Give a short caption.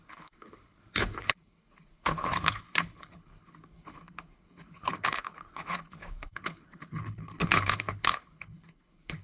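Irregular clicks and clacks of hard plastic RC truck parts being handled, with snaps as the plastic suspension and steering links are popped off their ball studs, in several short clusters.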